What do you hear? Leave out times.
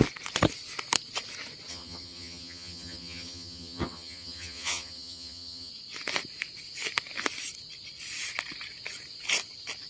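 A steady, high-pitched insect chorus runs under scattered crackles and rustles of dry leaf litter and twigs being handled while mushrooms are picked from the soil.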